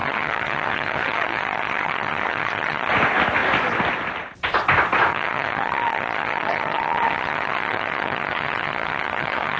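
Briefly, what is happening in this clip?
Studio audience applauding steadily, a large crowd of hands clapping.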